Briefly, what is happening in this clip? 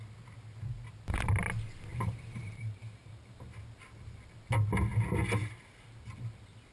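Knocks and thumps on a fishing boat's deck under a low steady rumble.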